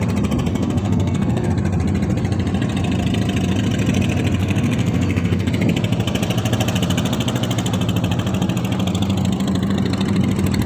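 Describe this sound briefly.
Small fishing boat's engine running steadily at low speed, an even drone with no change in pitch.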